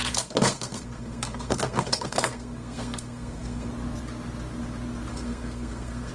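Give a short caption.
Clicks and taps of makeup products being handled, a compact or case and brushes knocking together, over a steady low hum.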